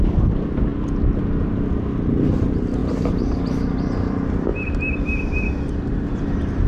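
Steady wind rumble over the outdoors, with a small bird calling four quick, high chirps about four and a half seconds in.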